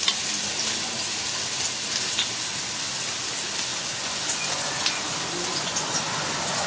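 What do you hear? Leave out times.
Diced shallots frying in hot olive oil: a steady sizzling hiss with scattered crackles, and a wooden spatula stirring them around the pan.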